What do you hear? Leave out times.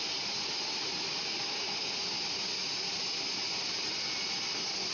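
Sawmill band saw running and cutting lengthwise through a mahogany log: a loud, steady, high-pitched hiss of the blade in the wood that runs without a break.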